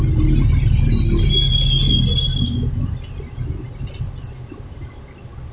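A soft cloth baby book being handled and closed: faint rustles and light clicks over a steady low hum, with a few short, thin high tones about one and a half seconds in and again near the end.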